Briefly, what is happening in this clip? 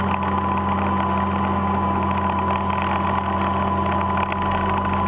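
Old red tractor's engine running steadily while the tractor drives along, heard close up from the hood, with an even engine note and a steady high whine over it.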